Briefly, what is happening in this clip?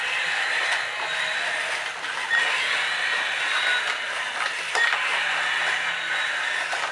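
Battery-powered walking toy dinosaur: its geared motor whirring and clattering steadily as it walks, with short high chirps now and then.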